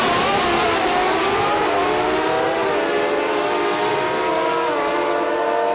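Two naturally aspirated Pro Stock drag-racing motorcycles running at full throttle down the strip. Their high engine note is held steady and steps up in pitch a couple of times.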